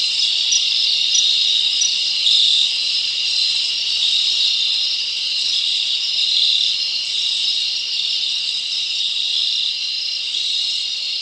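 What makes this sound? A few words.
insects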